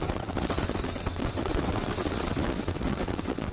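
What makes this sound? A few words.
fireworks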